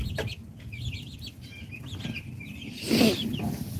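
Young guinea fowl keets and chicks peeping with many short, high chirps, faint and scattered. A brief louder rustling noise comes about three seconds in.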